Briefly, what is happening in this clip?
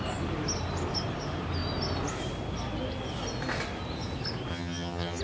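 Outdoor ambience: small birds chirping many short calls over a steady background noise.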